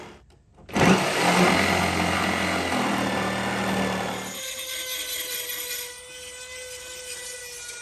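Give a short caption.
A handheld rotary tool with a cutoff wheel cuts into an aluminium plate, its motor whine wavering up and down in pitch as it loads.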